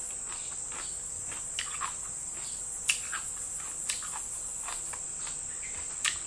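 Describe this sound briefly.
Chewing and smacking sounds of eating fried chicken liver and noodles by hand.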